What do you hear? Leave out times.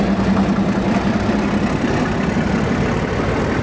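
Two ALCo-design 830 class diesel-electric locomotives hauling a train of wagons slowly past.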